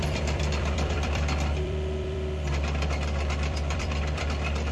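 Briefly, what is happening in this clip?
2010 IHI 55NS midi excavator's diesel engine running steadily under load.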